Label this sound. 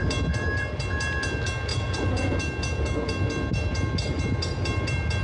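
crossing bell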